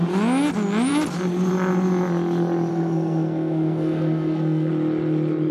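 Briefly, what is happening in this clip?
Turbocharged racing jet ski engine revving.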